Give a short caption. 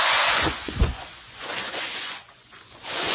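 Snow sliding down the tarp of a Roof Razor roof rake and dropping off the roof edge.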